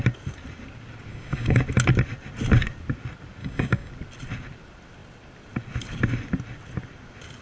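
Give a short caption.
Irregular crackling rustles and knocks in several short clusters: footsteps and movement over dry leaves and rocks, over a steady low background hiss.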